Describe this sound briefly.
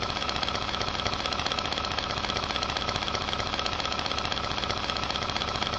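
A running film projector: a steady, rapid mechanical clatter with a constant high hum, unchanging.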